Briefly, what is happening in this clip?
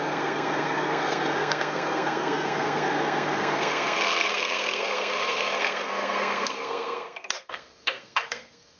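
A drill press runs steadily as it bores into a small wooden part.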